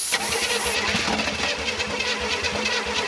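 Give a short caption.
A Chevy Nova's engine, long out of use and fresh with new ignition points, fires on starter fluid sprayed into the carburettor.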